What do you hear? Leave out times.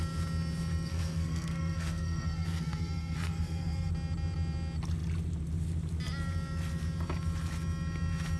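Backpack electrofishing shocker with a steady low electrical hum.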